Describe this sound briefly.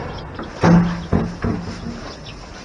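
Baby chicks peeping in short falling chirps.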